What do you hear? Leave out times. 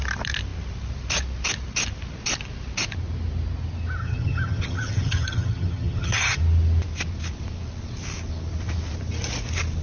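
Aerosol spray-paint can hissing.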